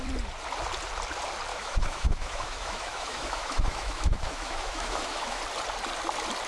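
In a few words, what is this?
river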